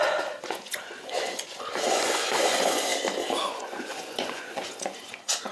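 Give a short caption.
Two people eating spicy instant noodles from paper cups: irregular slurping and chewing, with chopsticks clicking against the cups.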